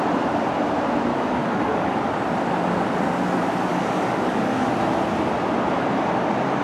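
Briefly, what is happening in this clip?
Steady din of street traffic and distant subway train noise around an elevated station.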